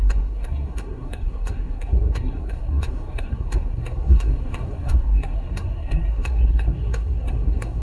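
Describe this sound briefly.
Steady low road and engine rumble inside a moving car.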